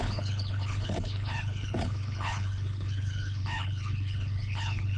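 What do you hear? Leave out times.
Geese honking on the water.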